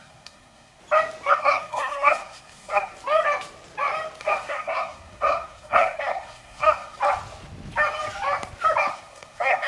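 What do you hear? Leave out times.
Beagles baying as they run a rabbit's track.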